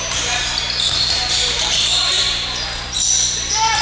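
A basketball being dribbled on a hardwood gym court, with indistinct voices of players and crowd in the background.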